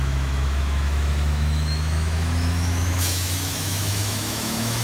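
Dodge Ram's Cummins diesel running at a steady speed with a thin high whistle climbing in pitch. About three seconds in, a loud hiss starts and holds as a fire extinguisher is sprayed into the engine bay.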